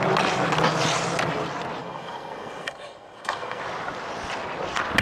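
Ice hockey skates scraping and gliding on rink ice, with a handful of sharp clacks scattered through, the loudest near the end.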